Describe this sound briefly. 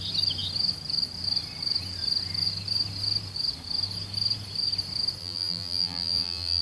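Crickets singing: a steady, fast-pulsing chirping that never lets up, which the uploader takes for European mole crickets.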